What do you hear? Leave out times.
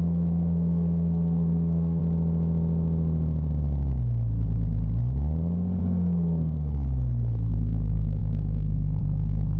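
1995 BMW M3's straight-six, run with no catalytic converters through a straight-piped exhaust ending in a Remus muffler, heard at the tailpipes.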